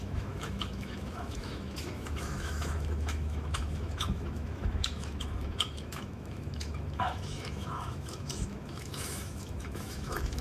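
Close-up eating sounds: biting and chewing of glazed meat, with wet mouth clicks and smacks at irregular intervals over a steady low hum.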